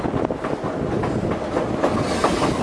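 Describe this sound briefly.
White Pass & Yukon narrow-gauge passenger cars running on the track: a steady rumble of wheels with a quick, irregular clickety-clack from the rails.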